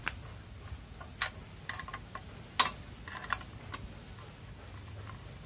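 Scattered light metallic clicks and clinks as a license plate bolt is worked loose by hand, with a ring spanner and the plate knocking against a motorcycle's steel rear rack. The sharpest click comes about two and a half seconds in.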